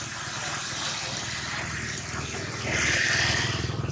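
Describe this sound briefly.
A motor vehicle passing by.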